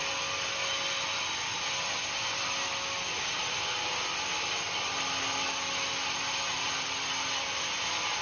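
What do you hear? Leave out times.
Vertical band sawmill running steadily, its blade sawing dry teak, with a steady high whine over the cutting noise.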